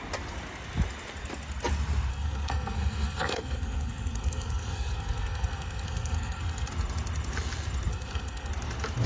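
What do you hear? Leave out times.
Electric garage door opener running as the sectional door travels.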